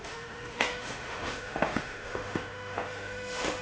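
A few footsteps and light knocks as a person walks up to a stainless steel trash can, over a faint steady tone.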